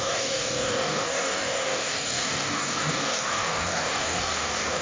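Homemade tractor's engine running steadily under load as it drives up a dirt slope.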